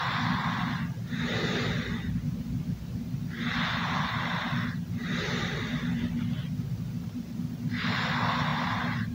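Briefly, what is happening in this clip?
Slow, noisy breathing.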